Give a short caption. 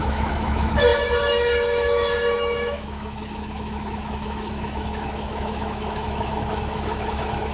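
Tractor diesel engine running steadily, driving a PTO centrifugal water pump, with water gushing from the discharge pipe.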